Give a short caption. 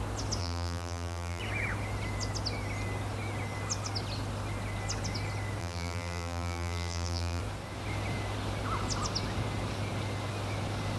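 Outdoor birdsong from small birds.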